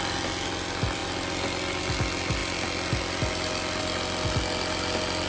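Small 12-volt portable tire inflator running steadily with a fast, even mechanical rattle as it pumps a car tire back up to pressure.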